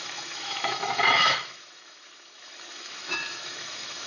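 Flattened breadfruit slices sizzling in hot oil in a cast-iron pot during their second fry, a steady frying hiss. About a second in there is a brief, louder clatter.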